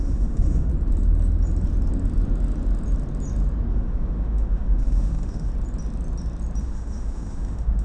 Givet, Pont de Meuse, a young fisherman under the bridge - un jeune pêcheur sous le pont